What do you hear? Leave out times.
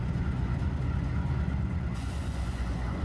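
A BNSF GE C44-9W diesel-electric locomotive's engine rumbling steadily as a freight train of autorack cars rolls slowly through the yard, with thin squealing tones from the wheels.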